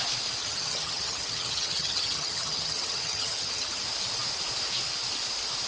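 Steady outdoor insect chorus: a continuous high-pitched trill over a background hiss, with one faint short chirp near the end.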